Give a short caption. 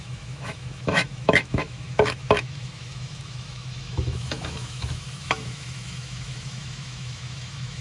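A metal spoon stirs minced garlic in melting butter in a stainless steel pan, over a light sizzle.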